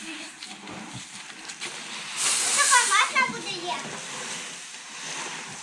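Dry grain rushing as it is scooped and poured from a bucket, a hiss of about a second and a half in the middle, under quiet talk and a high voice.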